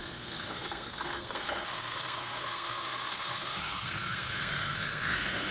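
Water from a garden hose running steadily into a camper van's fresh-water tank through the side filler inlet and infill pipe, a continuous rushing hiss that gets a little louder after about two seconds.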